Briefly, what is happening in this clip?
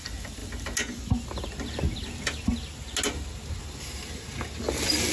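Sharp knocks and clanks of an Expert Grill gas grill's lid and a meat fork.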